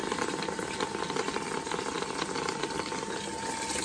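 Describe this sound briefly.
Water rushing from a tap into a tank at a boosted flow of about 12 litres a minute, driven by a Salamander HomeBoost mains booster pump.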